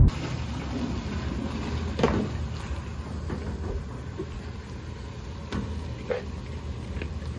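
Squid stir-fry simmering in a pan on a gas burner, a steady hiss with a few knocks and clinks of cookware and utensils, the loudest about one and a half seconds in.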